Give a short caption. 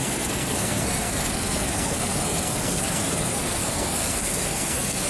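A flooded river in spate rushing past, a loud, steady hiss and rumble of fast, churning muddy water.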